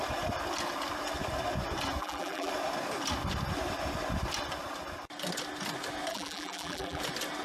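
Well water pump running with a steady motor hum and rattle, with a few sharp metallic clicks.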